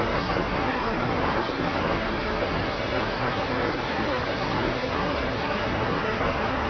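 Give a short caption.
Steady rush of airflow over the onboard camera's microphone on a small RC foam plane in flight, with the faint steady whine of its electric motor and propeller underneath.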